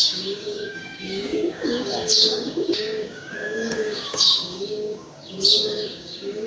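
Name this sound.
pigeon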